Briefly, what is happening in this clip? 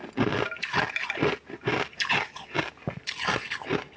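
Close-miked eating: chewing and crunching mouthfuls of dark purple cubes, with many short crackling crunches in irregular runs.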